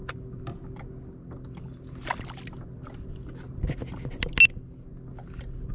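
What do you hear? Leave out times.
A small motor on a fishing kayak runs with a steady hum.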